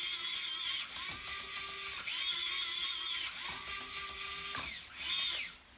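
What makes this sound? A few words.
hydraulic pump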